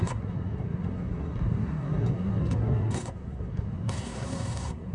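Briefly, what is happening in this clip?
Electric arc welding on a car's cracked rear twist beam.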